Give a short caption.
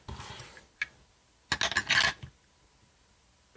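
Small metal and plastic rig parts clicking as a cold shoe adapter and wireless HDMI transmitter are fitted onto a camera cage.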